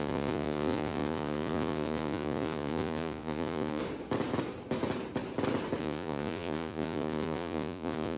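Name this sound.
firecrackers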